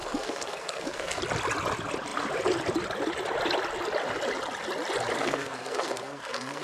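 River current flowing and gurgling steadily around the wading angler. A faint, low wavering hum joins in over the last couple of seconds.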